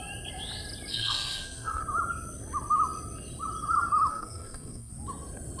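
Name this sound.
bird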